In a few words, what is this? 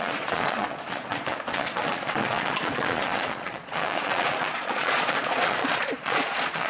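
plastic bag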